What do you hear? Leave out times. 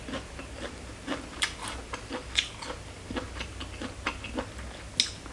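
Close-miked eating of pickled salted crab.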